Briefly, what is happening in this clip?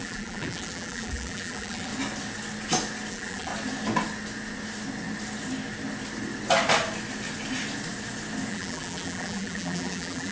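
Steady background hum with about nine short, sharp clinks and knocks at irregular intervals.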